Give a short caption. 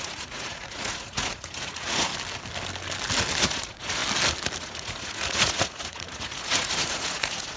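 Crinkling of the packaging around a new brake caliper as it is handled and unwrapped.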